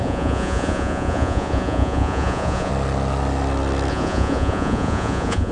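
Paramotor engine and propeller running steadily in flight. About five and a half seconds in there is a single sharp crack: the pull-starter's cross brace striking the spinning propeller.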